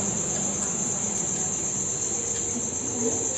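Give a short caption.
Crickets chirping in a steady, continuous high-pitched trill.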